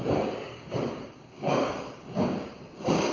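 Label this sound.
sword swing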